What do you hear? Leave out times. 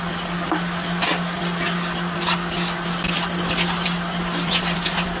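Wire whisk clicking and scraping against the inside of a bowl, mixing white powder and water into a paste.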